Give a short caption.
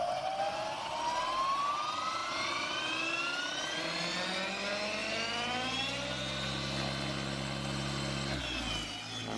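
Align T-Rex 600E electric RC helicopter spooling up.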